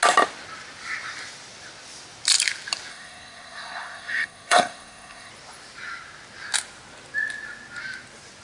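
Eggs being tapped and cracked on a metal frying pan: a few sharp clicks, the loudest just after the start, others about two and a half and five seconds in, followed by softer ticks as the shells are opened.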